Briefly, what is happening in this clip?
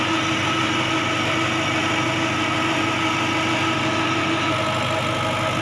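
Diesel engine of a 640 farm tractor idling steadily at close range, its even hum unchanged throughout.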